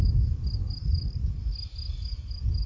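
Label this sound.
insect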